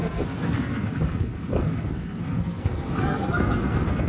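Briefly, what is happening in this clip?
Steel roller coaster train running fast along its track, a continuous rumble of the wheels under heavy wind buffeting on the microphone.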